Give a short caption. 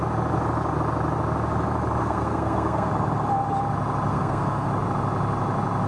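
Piper PA-46 Malibu's piston engine idling while the aircraft taxis, heard from inside the cockpit.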